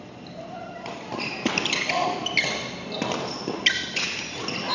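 Badminton doubles rally: rackets hitting the shuttlecock and players' shoes on the court. A quick run of sharp hits and short squeaks starts about a second in.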